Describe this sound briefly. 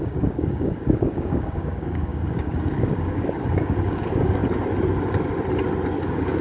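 1942 Universal Carrier Mk I*'s Ford flathead V8 running at low speed as the tracked carrier moves, with sharp ticks of track links throughout.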